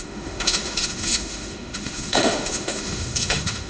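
Metal kitchen utensils, a whisk and a spoon, clinking and scraping against a stainless-steel mixing bowl in light, scattered strokes, with a sharper clink a little over two seconds in.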